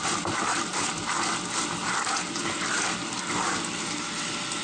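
Caramel syrup of coconut sugar and water bubbling and sizzling in an aluminium pan while it is stirred, with a stroke about every half second, fading to a steady faint sizzle near the end. The syrup is close to done.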